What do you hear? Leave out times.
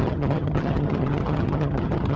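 Wind buffeting the microphone of a camera on a motorcycle riding at road speed: a loud, steady rush heaviest in the low end.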